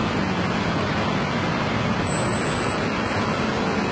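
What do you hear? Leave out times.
Many motor scooters riding past together in heavy traffic, their engines blending into one steady noise with no single machine standing out.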